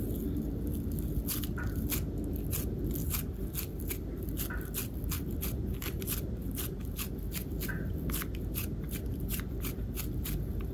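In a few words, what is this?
minced meat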